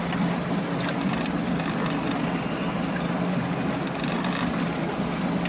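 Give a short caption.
Motorboat engine running steadily with the boat underway, a constant low hum over the rush of water and air.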